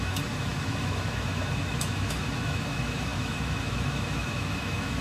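Metal kitchen tongs clicking lightly against a steel stockpot while turning a slab of pork belly in simmering water: one click about half a second in and two close together about two seconds in, over a steady low rumble and hiss.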